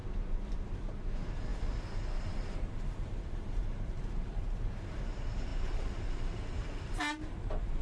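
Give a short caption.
Steady engine and road rumble inside the cabin of a TNSTC bus cruising on the highway.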